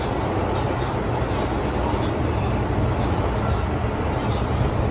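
Cabin noise of an MTR Modernised Train (Metro-Cammell M-Train) running through a tunnel: a steady, loud, deep rumble.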